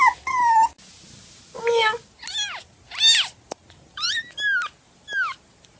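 A small puppy whimpering in a few short, high, falling yelps. After about a second and a half a young kitten mews repeatedly: about six thin, high mews that rise and fall in pitch.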